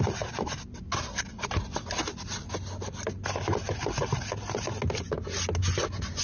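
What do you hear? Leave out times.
A detailing brush scrubs a plastic car door panel and door pocket that are wet with cleaner, in quick, irregular rubbing strokes.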